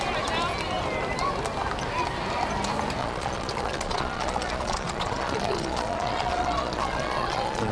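Hooves of many horses clip-clopping at a walk on brick pavement, a dense, irregular patter of clicks, with people's voices in the crowd around.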